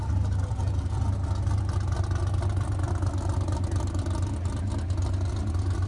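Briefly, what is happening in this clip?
Ford Raptor pickup's V8 engine idling steadily, a continuous low rumble.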